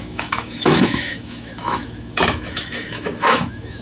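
Knife cutting raw beef chuck roast into cubes on a cutting board: a few faint, separate knocks and scrapes of the blade, the sharpest about a second in.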